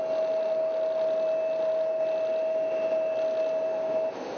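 Steady high-pitched whine over a rushing noise from a parked military transport plane's turbine, breaking off abruptly about four seconds in.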